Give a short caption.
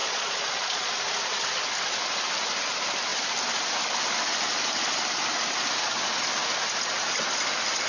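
A tractor-mounted drive harrow puddling a flooded rice paddy: a steady rush of churned, splashing water and mud, with the tractor's engine running underneath.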